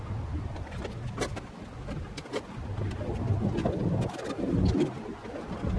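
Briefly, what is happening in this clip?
Birds cooing in the background, with scattered light clicks and knocks as a racing bucket seat is tipped over and handled.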